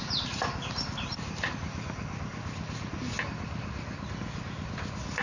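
Kitchen knife slicing through raw carrot and striking a round wooden chopping block: about five sharp chops at uneven intervals.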